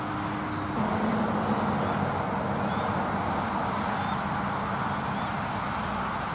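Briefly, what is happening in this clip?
Steady outdoor traffic noise from passing road vehicles, swelling a little as cars go by.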